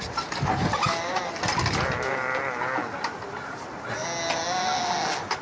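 Two wavering, bleat-like calls, the first about half a second in and lasting about two seconds, the second shorter and raspier near the end.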